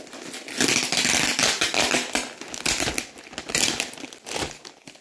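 Thin clear plastic packaging bag crinkling as hands handle it, in uneven spurts, loudest from about half a second in for a couple of seconds.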